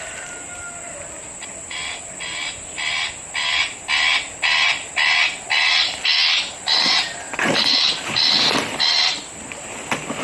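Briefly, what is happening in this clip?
Recorded long-tailed shrike (pentet) calls played as a trapping lure.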